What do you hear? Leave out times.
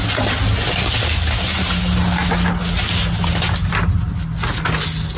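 Magazine pages being leafed through by hand: paper rustling with many small, irregular flicks and crinkles.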